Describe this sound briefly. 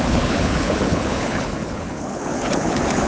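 Sea surf.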